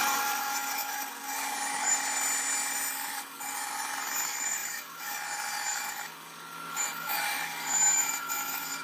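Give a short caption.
Bandsaw cutting a stack of thin boards into a 6-inch circle on a pivot jig.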